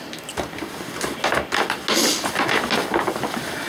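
Rummaging in a gift bag: a quick run of short crinkling rustles and clicks, busiest in the middle, as items are handled and pulled out, then quieting near the end.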